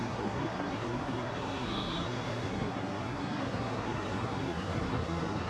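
Steady outdoor rumble of wind on the microphone over a low, even engine hum. A brief faint high whistle sounds about one and a half seconds in.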